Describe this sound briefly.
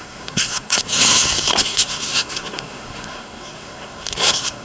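Handling noises.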